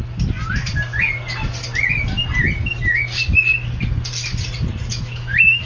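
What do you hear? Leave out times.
Cockatiel singing: phrases of quick, short whistled notes that bend up and down, broken by brief pauses, over a steady low hum.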